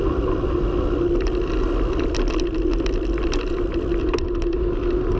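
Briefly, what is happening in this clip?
Mountain bike descending fast on asphalt: a steady rush of wind on the microphone over the hum of the tyres on the road, with scattered clicks and knocks from bumps in the surface.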